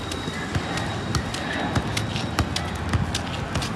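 Football being juggled keepy-uppy, a sharp tap each time the ball strikes foot, knee or body, irregular at about three a second, with the loudest touch near the end.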